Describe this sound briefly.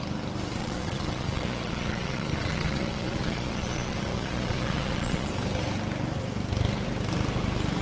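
A youth mini 120 snowmobile engine running in a steady drone as the sled rides through the woods.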